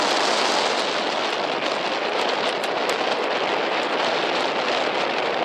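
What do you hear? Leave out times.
Strong wind buffeting the microphone: a steady, loud rushing noise with scattered small crackles.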